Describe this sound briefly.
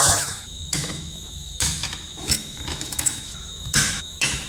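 Cordless drill-driver backing out the circuit-board screws of a battery charger.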